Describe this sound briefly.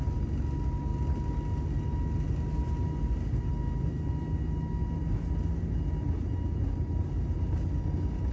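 Airbus A320neo turbofan engine heard from inside the cabin during the takeoff roll.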